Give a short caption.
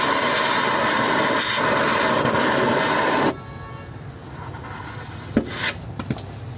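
Homemade gas torch running.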